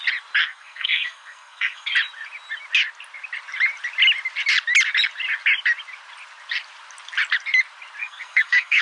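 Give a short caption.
A flock of birds calling all at once: a dense, unbroken chatter of short, rapid, overlapping high calls.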